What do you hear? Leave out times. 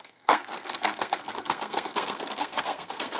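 Paper microwave-popcorn bag being cut open.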